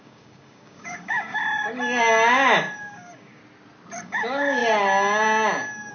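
Recorded rooster crowing twice, each crow about two seconds long, rising and then falling in pitch, played from a tablet's speaker.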